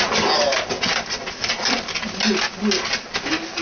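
Irregular sharp clicks of large husky-type dogs' claws on a wooden floor as they move about. Near the end come a few short, soft, low hooting grumbles from one of the dogs.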